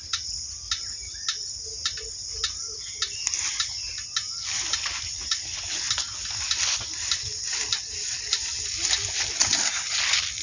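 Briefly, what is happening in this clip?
A steady high chorus of insects, with scattered crackles and rustles of a jute sack being handled and opened.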